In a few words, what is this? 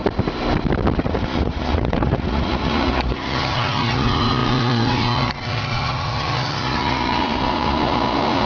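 wind and car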